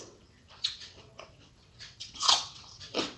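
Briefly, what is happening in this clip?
Close-miked chewing and wet mouth sounds of a person eating rice and fish curry by hand: many short smacks and clicks at an uneven pace, with a few longer, louder wet smears.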